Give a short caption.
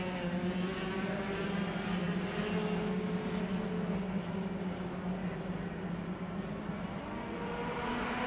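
A pack of Junior TKM racing karts, their two-stroke engines running together as several engine notes at once, rising and falling in pitch through the corners.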